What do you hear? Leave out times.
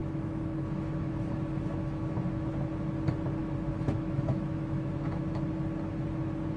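Milwaukee M18 wet/dry vacuum's motor and impeller running on the bench out of its case, giving a steady hum.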